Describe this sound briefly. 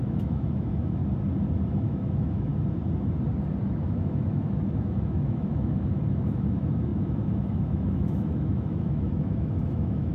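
Steady low rumble inside the cabin of an Airbus A350 in flight. It is the drone of its Rolls-Royce Trent XWB jet engines mixed with the rush of air along the fuselage.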